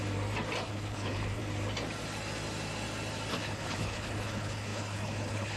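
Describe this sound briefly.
JCB 3DX backhoe loader's diesel engine running at a steady speed, heard from the operator's cab, with a few clunks as the backhoe bucket digs into soil.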